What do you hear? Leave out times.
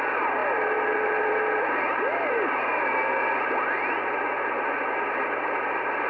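Icom IC-R8500 communications receiver in upper-sideband mode on the 2-metre downlink of the XW-2C satellite.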